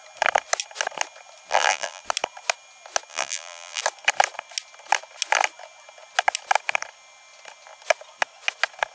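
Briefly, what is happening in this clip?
Computer keyboard typing: rapid keystroke clicks in bursts.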